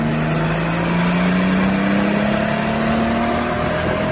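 Turbocharged car engine pulling under acceleration, its note climbing slowly, with a turbo whistle that rises sharply in about the first second and then holds high.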